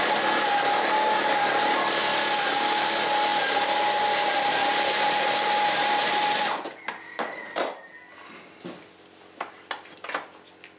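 Power drill running steadily at the jet ski's cleat mount on the hull, then stopping about six and a half seconds in. A sharp click and a few light knocks follow.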